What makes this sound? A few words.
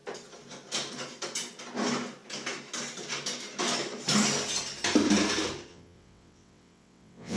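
kitchen sink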